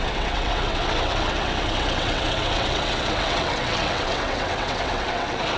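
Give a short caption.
1983 Peterbilt 359 semi truck's diesel engine running steadily as the truck pulls slowly out of the shop.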